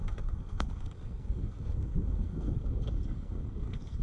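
Wind buffeting the microphone as a steady low rumble, with one light sharp click a little under a second in: a wedge striking a golf ball on a short chip shot.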